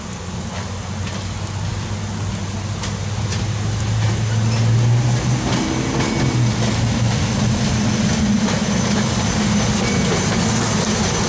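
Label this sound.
train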